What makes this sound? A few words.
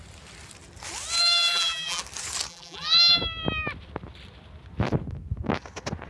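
cat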